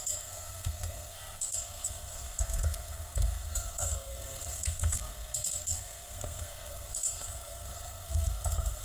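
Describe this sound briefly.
Computer keyboard typing: irregular key presses and clicks while code is edited.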